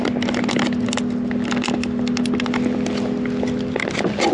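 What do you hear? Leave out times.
Crinkling and crackling of a plastic Berkley Gulp! soft-bait bag being torn open and handled.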